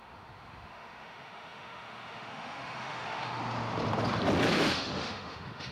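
A road vehicle passing by: its engine and tyre noise swells over several seconds, peaks about four to five seconds in, then fades.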